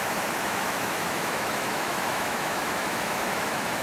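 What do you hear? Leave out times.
Whitewater rapids rushing loudly and steadily over rocks.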